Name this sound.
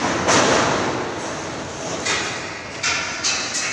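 metal roof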